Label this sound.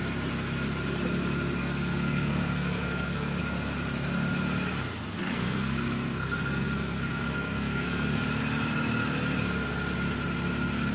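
engine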